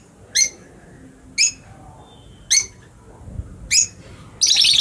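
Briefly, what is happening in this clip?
Caged rosy-faced lovebirds calling.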